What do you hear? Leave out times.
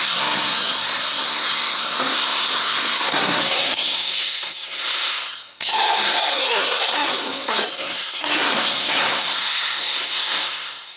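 Schirmer Powasert through-feed screwing machine driving screws through a PVC window profile into its steel reinforcement. The screwdriver runs over and over, several runs with a whine that falls in pitch, separated by brief pauses.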